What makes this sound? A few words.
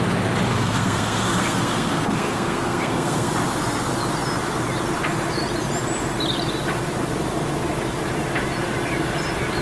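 train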